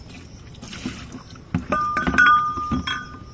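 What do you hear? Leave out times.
Scattered clicks and knocks of hand tools and metal spin-on filter canisters being handled.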